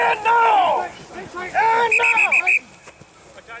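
Rugby players shouting during a maul, two long, loud drawn-out shouts with a short gap between them. After the second shout it drops to quiet shuffling.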